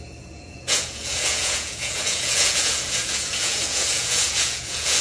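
Tissue paper rustling and crinkling as a shoe box is unpacked, starting suddenly about a second in. A low steady hum lies underneath.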